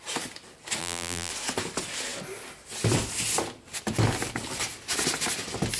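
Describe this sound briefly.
Cardboard boxes scraping and rubbing against each other as a heavy box is dragged out of a larger carton, with several dull thumps as it is handled.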